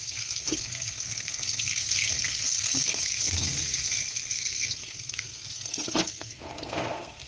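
Hot oil sizzling in a steel kadai as dried red chillies and coarse-crushed ginger and garlic fry in the tempering for sambar. The sizzle dies down over the last couple of seconds, with a few sharp clicks of a spatula against the pan.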